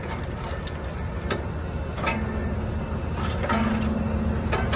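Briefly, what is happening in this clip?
Skid steer engine running steadily.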